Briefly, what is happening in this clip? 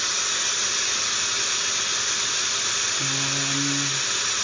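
Vacuum cleaner running steadily in blow mode, a hiss with a high whine. It is pushing air into a 1979 Toyota FJ40's exhaust system to pressurize it while an exhaust leak is hunted down.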